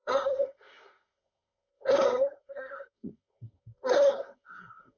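A person breathing out hard during kettlebell swings, a sharp forceful exhalation about every two seconds, each followed by a softer breath.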